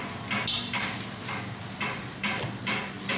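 Chopped garlic being gathered by hand and dropped into a stainless steel pot: a string of light taps and clinks against the metal, the sharpest two about half a second in, then smaller ones.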